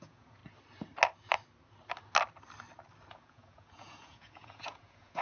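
Hard plastic toy pieces clacking as they are handled: a few separate sharp clicks, the loudest about a second and two seconds in and again near the end.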